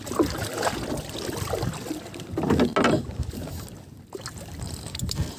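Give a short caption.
Water lapping and sloshing against the hull of a small outrigger boat on open sea, in uneven low surges, with wind buffeting the microphone.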